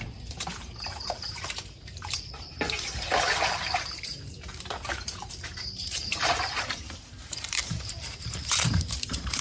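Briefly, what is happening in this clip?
Crisp leaf lettuce being torn apart and rustled by hand: irregular snaps and crackles of stems and leaves.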